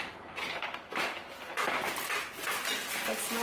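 Rustling and clattering of packaging as boxed items are put down and a shopping bag is rummaged through, with irregular knocks and crinkles.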